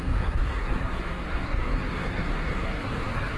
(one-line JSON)
{"title": "Sec., Chang'an E. Rd., Zhongshan Dist. - soundwalk", "date": "2014-02-08 14:43:00", "description": "walking on the Road, Traffic Sound, Motorcycle Sound, Pedestrians on the road, Various shops voices, Binaural recordings, Zoom H4n+ Soundman OKM II", "latitude": "25.05", "longitude": "121.53", "timezone": "Asia/Taipei"}